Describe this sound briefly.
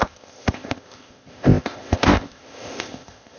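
Puppies scuffling on a wooden floor: scattered light clicks and taps of claws on the boards, with soft rustling.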